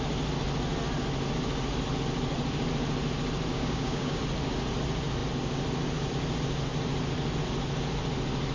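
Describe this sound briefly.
Robinson R44 helicopter in flight, heard from inside the cockpit: its six-cylinder Lycoming piston engine and rotors running steadily as an even, unbroken hum with a strong low tone.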